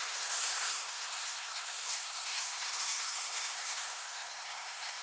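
Steady outdoor hiss, with faint steady tones humming underneath.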